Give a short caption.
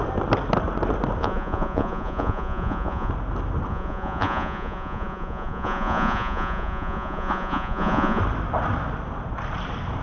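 Inline hockey play close to the goal.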